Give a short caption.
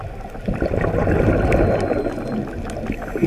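Muffled underwater sound through a camera housing.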